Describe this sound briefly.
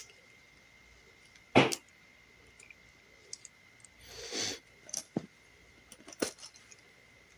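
Plastic building bricks being handled and pressed together.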